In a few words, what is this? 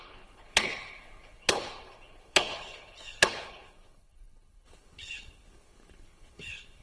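knocks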